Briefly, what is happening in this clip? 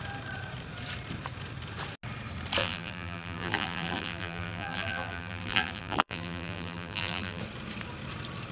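Live prawns being handled in metal basins: scattered clicks and knocks of shells and claws against the metal.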